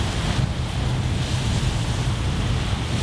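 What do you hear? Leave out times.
Wind buffeting the microphone over open water with waves washing, a steady low rumble underneath.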